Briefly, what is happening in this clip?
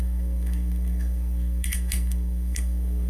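A few sharp metal clicks of an open-end wrench on a pulley's nylon lock nut and bolt.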